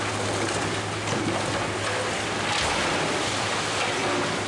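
Demolition of a reinforced-concrete building: a continuous rush of falling concrete rubble mixed with the hiss of a dust-suppression water spray, with a few knocks in it and a steady low hum from the demolition machine's engine underneath.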